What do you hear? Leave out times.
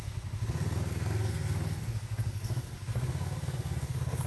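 Polaris RZR side-by-side's engine running at low speed during slow parallel-parking maneuvers, its rumble swelling and easing a few times as the throttle is given and let off.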